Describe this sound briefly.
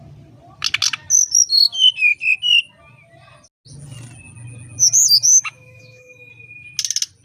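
Brown-chested jungle flycatcher singing in whistled phrases.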